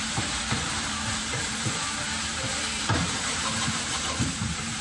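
Beef pieces sizzling in a frying pan with a steady hiss while being stir-fried, the spatula knocking lightly against the pan, with one louder knock about three seconds in.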